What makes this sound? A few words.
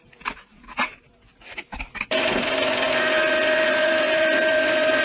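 drill press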